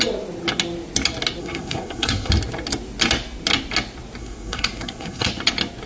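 Wood-chip bedding clicking and shifting irregularly as a corn snake crawls through it: a dozen or so sharp, separate clicks and light rattles at uneven intervals.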